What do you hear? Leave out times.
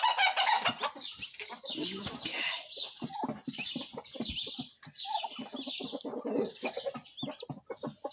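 Turkey poults peeping in many short high chirps as they feed, with low clucking from the turkey hen.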